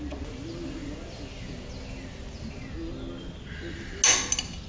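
A hand wrench clanking sharply once against metal, with a short ring, about four seconds in, while tightening the lock nut on a Harley-Davidson Sportster's primary chain adjuster. Before that there is only a faint low background.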